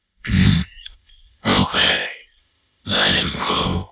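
A man's breathing, three deep breaths in a row, the first short and the last two longer and sigh-like.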